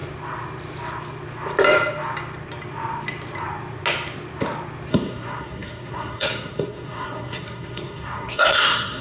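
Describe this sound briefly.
Irregular clinks and taps of a paint cup and painting tools being handled.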